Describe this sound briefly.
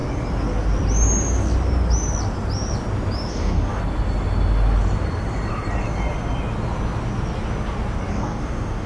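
Outdoor nature ambience of birds calling.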